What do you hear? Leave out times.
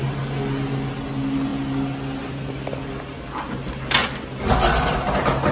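Toyota Sienna minivan backing slowly out of a garage, its engine giving a steady low hum.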